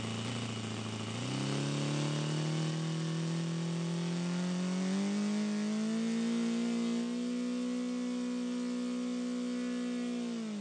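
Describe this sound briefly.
Saito FA-120 R3 three-cylinder four-stroke glow radial model engine running on a bench with its propeller.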